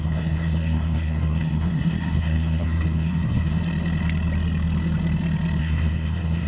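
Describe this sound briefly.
Mercury outboard motor running steadily at low speed, a constant low hum with no changes in pitch.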